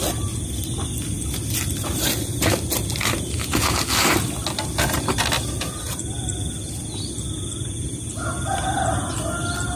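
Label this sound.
rooster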